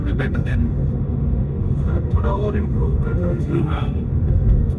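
Steady low road and engine rumble inside the cabin of a Maruti Suzuki Ciaz diesel sedan driving at speed, under men talking.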